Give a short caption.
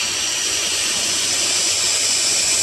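A long drag on a vape through a sub-ohm tank.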